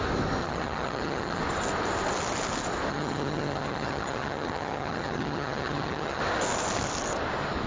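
Steady rush of airflow and motor noise picked up by an RC model airplane's onboard camera as it flies low over grass. Near the end comes a sharp knock as the plane comes down into the grass, and then the sound cuts off abruptly.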